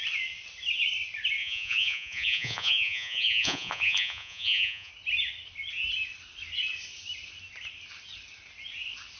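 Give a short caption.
Birds chirping without a break, a busy run of short high chirps.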